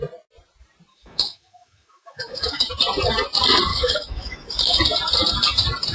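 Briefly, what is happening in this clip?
Computer keyboard typing, faint.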